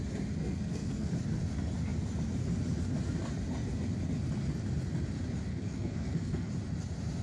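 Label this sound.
freight train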